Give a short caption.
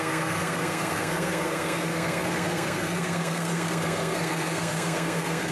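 Diesel mega mud truck engines running under load in a mud pit: a steady, heavy engine drone.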